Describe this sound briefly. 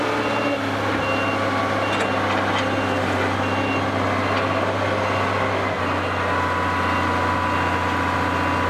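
Hidromek MG 330 motor grader's diesel engine running steadily under load while levelling soil, with a back-up alarm beeping in a regular pattern throughout.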